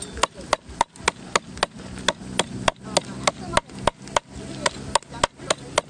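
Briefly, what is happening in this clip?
Heavy cleaver mincing snake meat on a wooden chopping board.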